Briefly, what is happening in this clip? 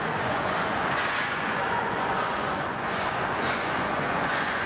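Ice hockey game on the rink: skate blades scraping and carving on the ice in quick irregular strokes over a steady arena din.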